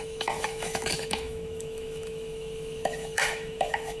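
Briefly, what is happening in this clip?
Wooden spoon scooping thick marinade from a glass bowl onto meat in a ceramic dish.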